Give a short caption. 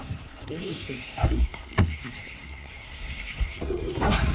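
Spinning reel being cranked to retrieve a lure, its gears and roller giving a fine whirring rattle that comes and goes in spells.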